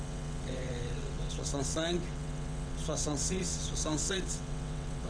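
Steady electrical mains hum with a stack of evenly spaced overtones, running under a man's voice speaking in short phrases.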